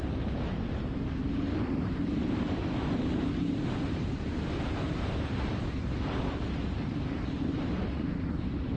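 Wind rushing over the microphone of a Honda Transalp 600 motorcycle riding at speed, with the 600 cc V-twin engine droning steadily underneath.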